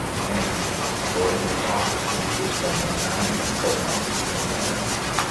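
Carbon pencil scratching on drawing paper in quick, short strokes, thickest in the middle.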